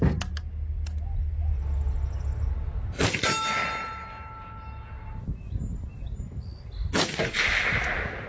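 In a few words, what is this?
rifle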